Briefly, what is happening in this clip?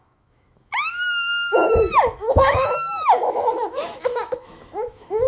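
A toddler laughing and squealing in repeated bursts of giggles, with an adult laughing along.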